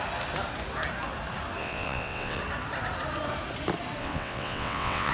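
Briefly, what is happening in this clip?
Many voices chattering at once in a large gymnasium hall, with scattered sharp knocks and a few short, high squeaks.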